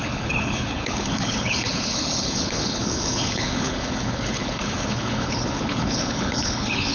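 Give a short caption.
Woodland ambience.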